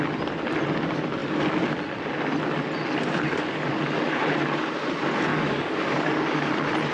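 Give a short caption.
Steady rolling rumble and rushing of a fat bike riding downhill on a packed-snow trail: wide tyres running over the snow and the bike's rattle, picked up close by a handlebar-mounted camera.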